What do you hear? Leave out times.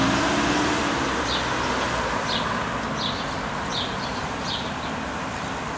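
Outdoor city street noise.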